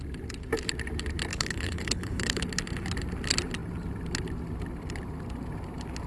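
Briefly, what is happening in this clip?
Riding noise from a bicycle on cracked asphalt: steady low road rumble and wind on the microphone, with many small clicks and rattles from the bike over the bumps.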